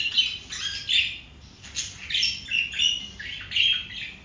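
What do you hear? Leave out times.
Budgerigars chattering: a continuous run of quick, high chirps and warbling notes.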